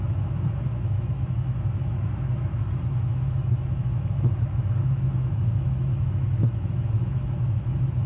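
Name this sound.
hum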